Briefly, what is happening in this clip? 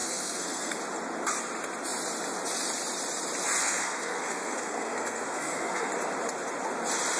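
Concrete spun pile cage welding machine welding wire onto the steel cage as it turns: a steady, hissing crackle of welding with machine noise, and a few faint clicks.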